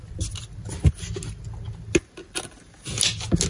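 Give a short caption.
Scattered small clicks and scrapes of a manual-focus lens on a Nikon adapter being handled and fitted to a Nikon D3's bayonet mount.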